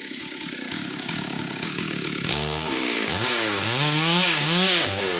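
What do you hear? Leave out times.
Stihl two-stroke chainsaw cutting through the limbs and trunk of a felled tree. The engine is revved up and falls back again and again, its pitch rising and dropping with each cut.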